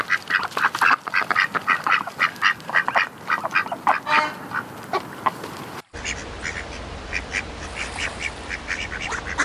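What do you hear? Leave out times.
A flock of ducks quacking in a dense run of short, rapid calls. The recording changes abruptly a few times.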